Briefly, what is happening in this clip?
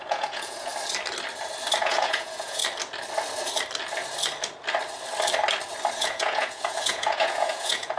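Bulk bullets clattering and clinking against one another and the plastic plate in a 3D-printed bullet feeder's hopper as its rotating plate turns, tumbling the pile and picking bullets into its edge slots.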